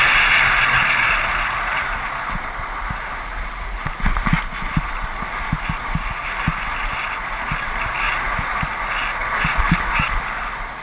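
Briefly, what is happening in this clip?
Skis hissing and scraping over packed snow on a downhill run, with scattered knocks and low thumps as they ride over bumps.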